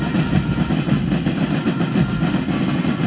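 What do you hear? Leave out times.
Massed marching drums of a school drum-and-bugle band playing a fast, dense cadence.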